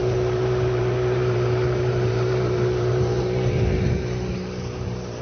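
Small motorboat's engine running steadily at speed, with water and wind noise; the engine note dips a little in level about four seconds in.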